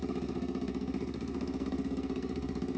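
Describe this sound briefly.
Kawasaki Vulcan 500 (EN500) parallel-twin engine running steadily at idle, cold, just started after the bike has sat unused.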